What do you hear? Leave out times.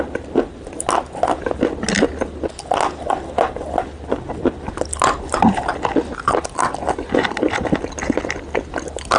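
Close-miked crunching and chewing of hard white chalk sticks.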